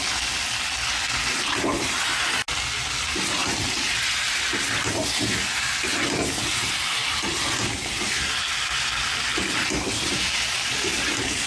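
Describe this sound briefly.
Chicken pieces and ground spices frying in oil in a wok while being stirred with a spatula, with repeated scraping strokes.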